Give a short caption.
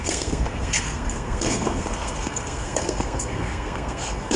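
A few scattered sharp clicks, about five, irregularly spaced, over a faint low steady rumble.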